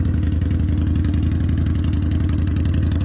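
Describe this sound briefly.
Supercharged Harley-Davidson V-Rod's liquid-cooled V-twin idling steadily through its exhaust, a deep even rumble with no revving.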